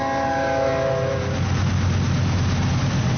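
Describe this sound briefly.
CSX diesel freight locomotives passing with the horn blowing.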